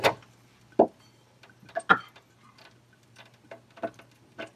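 Hot oil in a deep fryer ticking and popping now and then: a handful of scattered, irregular sharp pops over a low steady hum.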